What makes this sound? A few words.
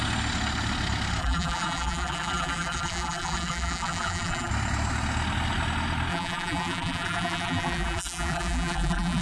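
tractor engine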